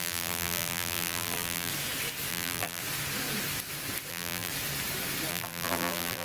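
Food sizzling as it fries, a steady hiss, with a low steady hum underneath and a few faint clicks.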